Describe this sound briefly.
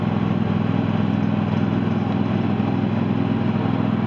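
V-twin Kohler engine of a John Deere-built Sabre lawn tractor running steadily and evenly, a smooth runner.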